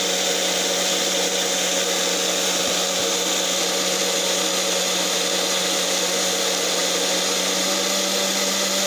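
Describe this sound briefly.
Otis 3-speed personal blender motor running steadily, blending a jar of smoothie, with an even hum and whir.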